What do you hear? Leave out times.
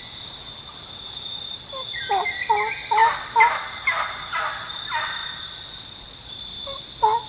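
Wild turkeys calling in two runs of short, evenly spaced notes.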